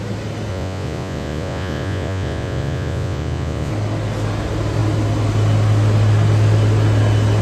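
Steady low machine hum with a faint wash of noise over it, growing louder about five seconds in.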